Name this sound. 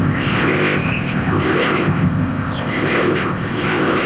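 motorcycle engine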